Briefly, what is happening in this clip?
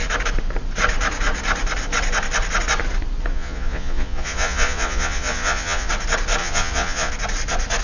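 Sharpie marker scratching on drawing paper in rapid back-and-forth strokes, shading in a solid black area, stopping briefly a few times.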